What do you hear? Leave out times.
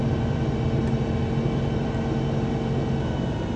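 MAZ 203 city bus's engine and drivetrain heard from inside the passenger cabin while under way: a steady whine made of several tones over a low rumble.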